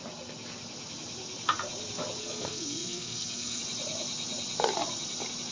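Steady high chirring of insects, likely crickets, with water being poured from a plastic bottle into a paper cup, a soft pour that grows louder through the middle, and a couple of small clicks.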